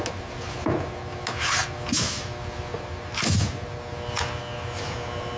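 Industrial robotic arm at work: a string of about seven sharp mechanical clicks and clunks mixed with short hissing whooshes, the loudest two near the middle, over a faint steady hum.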